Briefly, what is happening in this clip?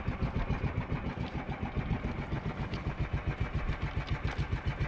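Outrigger fishing boat's engine running steadily with an even, rapid pulse.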